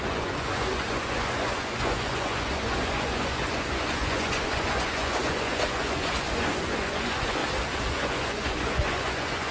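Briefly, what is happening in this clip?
Pond fountain jets spraying up and splashing back onto the water: a steady rushing, splashing hiss.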